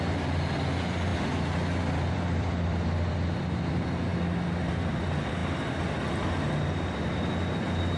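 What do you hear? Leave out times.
TRA DR3100 diesel multiple unit pulling out, its diesel engines humming steadily under the cars.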